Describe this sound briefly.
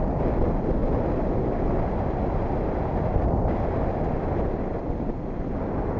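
Wind and road noise inside a car driving through a whiteout blizzard.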